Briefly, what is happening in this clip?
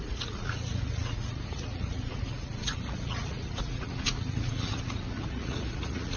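Close-up eating sounds of someone eating rice by hand: chewing and lip-smacking, with scattered soft clicks over a low steady rumble.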